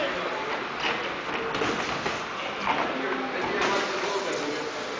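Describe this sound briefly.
Indistinct voices in a boxing gym, with scattered sharp knocks and thuds from boxers sparring in the ring.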